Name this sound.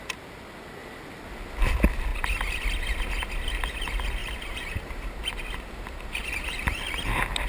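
fishing reel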